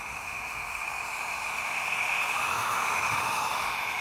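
Märklin H0 scale model rail bus running past on snowy track. The small electric motor hums steadily, and the wheels run on the rails. The sound grows louder as the model comes close, peaks about three seconds in, then fades as it moves away.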